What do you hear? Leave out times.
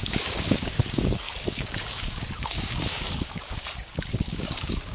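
Water washing and trickling along the hull of an 11 ft Snark sailboat under way.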